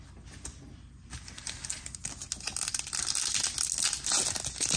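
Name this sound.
card pack wrapper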